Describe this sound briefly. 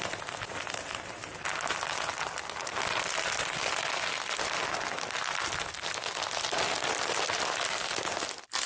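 Slime and a squishy toy being squeezed by hand.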